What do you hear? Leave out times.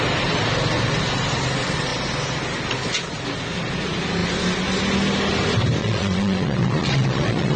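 Street traffic with a motor vehicle engine running close by.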